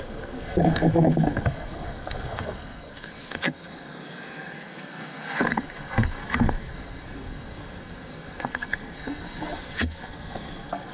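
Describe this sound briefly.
Underwater ambience picked up by a diving camera: low swishes and rushes of moving water, with scattered sharp clicks.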